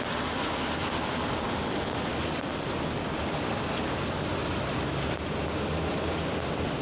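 Steady outdoor background noise of wind and distant traffic. A small bird chirps faintly and repeatedly through the middle, and there are a few sharp clicks.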